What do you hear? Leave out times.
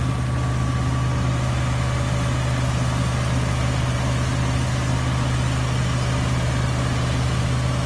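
Massey Ferguson 385's four-cylinder diesel engine running steadily under load while driving a wheat straw chopper through the PTO shaft, a constant low hum with a steady whine above it.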